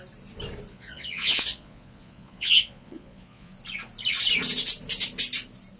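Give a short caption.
A colony of budgerigars chirping and chattering: many short, high-pitched calls in quick, irregular runs.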